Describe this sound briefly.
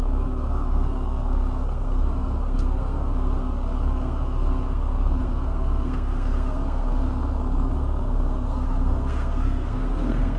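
Irisbus Citelis 12 city bus idling at a standstill: a steady low engine rumble with a steady hum.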